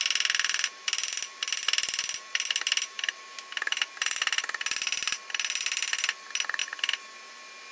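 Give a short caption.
Rapid light taps of a small ball-peen hammer on gasket paper laid over a metal engine part, cutting the gasket out by beating the paper through against the metal's edges.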